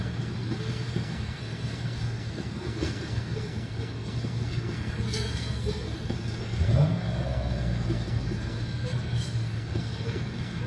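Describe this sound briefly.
Freight train of covered hopper cars rolling past steadily: a continuous low rumble of steel wheels on rail with occasional sharp clicks.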